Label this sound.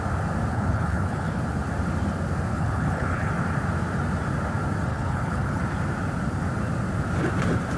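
engine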